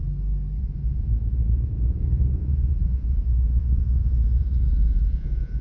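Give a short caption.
Honda Accord Cielo's engine and road rumble heard from inside the cabin, a steady deep drone at low speed in slow traffic.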